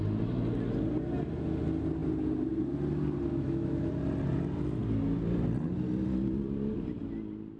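A Porsche 550 Spyder-style roadster's engine running at low revs as the car creeps past, its pitch drifting gently up and down. The sound cuts off abruptly near the end.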